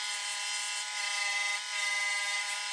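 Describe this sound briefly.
Electric scroll saw running with a steady whine while its blade cuts a wooden board.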